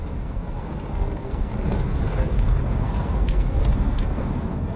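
City street ambience: a steady low rumble of traffic and engine noise, with a few short clicks about three and a half seconds in.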